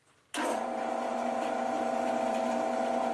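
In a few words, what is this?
drill press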